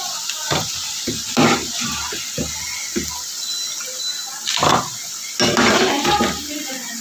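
Samosas frying in hot oil with a steady sizzle, while a metal slotted spatula scrapes and clinks against the pan as the finished samosas are lifted out into a metal strainer. The clinks come a few times, loudest about one and a half seconds in and again around four and a half to five and a half seconds in.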